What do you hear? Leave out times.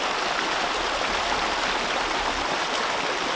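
Steady rushing of a shallow stream running over rocks.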